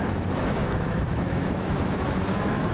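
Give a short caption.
Snowmobile engine running at trail speed.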